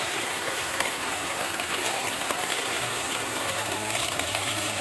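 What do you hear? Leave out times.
Steady rain-like hiss of outdoor background noise.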